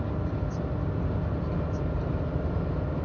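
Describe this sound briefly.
Steady engine and tyre rumble heard inside a moving car's cabin, with light ticks now and then.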